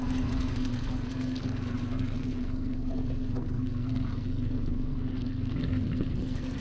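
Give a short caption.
Small boat's engine idling with a steady hum, with water sloshing and trickling against the hull.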